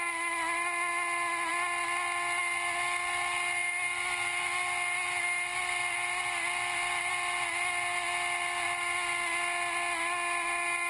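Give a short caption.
MiniXE radio-controlled flying wing's motor and propeller running at a steady high speed in flight, a loud, even whine heard close up from the airframe, its pitch wavering slightly now and then.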